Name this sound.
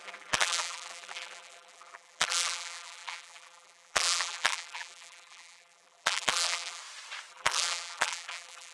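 fireworks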